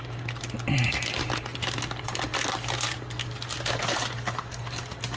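Clear plastic packaging bags crinkling in quick, irregular rustles as they are handled and opened, starting about half a second in.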